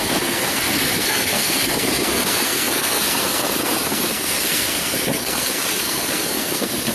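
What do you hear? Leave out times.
A car's tyres driving through shallow floodwater, with a steady rush and splash of water thrown up around the wheels.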